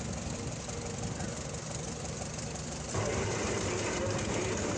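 Antique farm tractor engines running as the tractors drive past: first a red Farmall, then, after an abrupt change about three seconds in, a louder Rumely OilPull.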